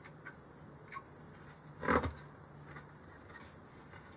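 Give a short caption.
A few scattered handling clicks and a short rustle from hands working on a socketed 386 mainboard while SRAM cache chips are swapped.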